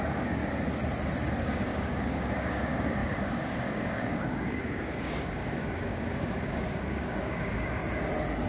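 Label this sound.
road traffic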